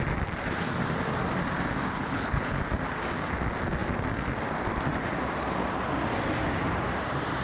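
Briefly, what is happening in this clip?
Firecrackers going off on the street.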